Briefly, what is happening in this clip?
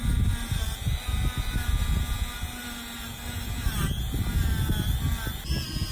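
Small electric rotary tool running at high speed, a steady whine, with a brass wire brush wheel scrubbing rust and dirt off the metal tuner can and parts of an old TV circuit board.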